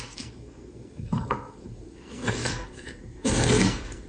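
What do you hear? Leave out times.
A chef's knife slicing through a pear on a wooden cutting board: about seven drawn-out cuts.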